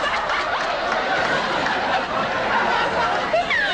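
A crowd laughing steadily, with a few high-pitched voices rising and falling above it near the end.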